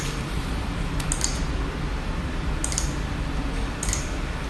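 A handful of computer mouse clicks, one every second or so, over a low steady background hum.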